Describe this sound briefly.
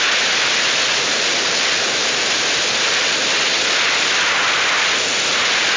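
Steady rushing wind noise from air streaming past a camera mounted on a DG-100 sailplane in gliding flight, with no engine.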